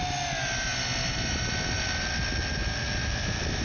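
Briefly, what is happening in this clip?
Multirotor drone's electric motors and propellers whining right beside the onboard camera.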